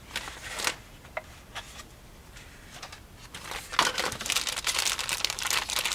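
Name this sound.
plastic bag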